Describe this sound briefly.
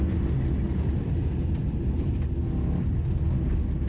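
Rally car heard from inside the cabin on a snowy, icy dirt road: engine running with its pitch rising and falling as the car speeds up and eases off, over steady tyre and road noise, with a few short hissing sprays from the road under the car.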